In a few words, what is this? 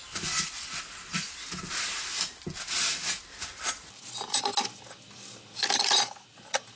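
engine parts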